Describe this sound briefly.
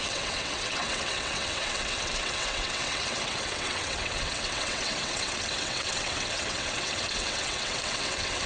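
Rice, potatoes and onions sizzling steadily in hot oil in a pressure cooker as they are fried before water is added.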